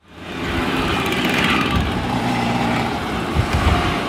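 A column of vintage 50 cc two-stroke mopeds riding past close by, many small engines buzzing together, fading in at the start.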